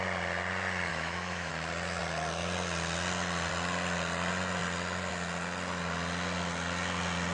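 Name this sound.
tractor engine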